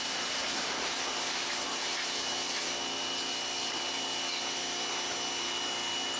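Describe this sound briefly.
Bauer 2000 PSI electric pressure washer running steadily, its motor and pump humming under a thin high whine, with the hiss of the wand's water jet spraying onto pavement.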